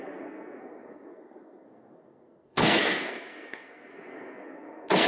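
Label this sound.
rifle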